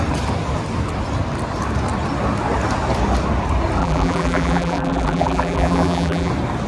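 City street traffic: cars passing on the road alongside, a steady rumble of engines and tyres.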